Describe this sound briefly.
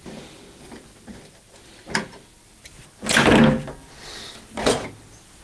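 Samsung ecobubble washing machine's top panel being slid back and lifted off.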